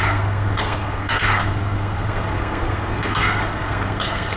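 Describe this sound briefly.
Metal spatula scraping and tapping against a metal kadai while vermicelli is stirred in a little simmering liquid: about a dozen short, irregular scrapes and knocks.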